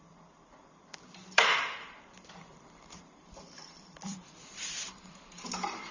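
A small metal bearing batted about by a cat, knocking and clattering on a hard tiled floor and against wooden furniture. One sharp, loud knock comes about one and a half seconds in, followed by several lighter knocks and rattles near the end.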